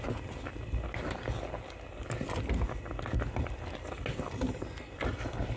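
Wooden spoon stirring thick ogbono soup in a metal pot, with irregular knocks and scrapes of the spoon against the pot about once or twice a second.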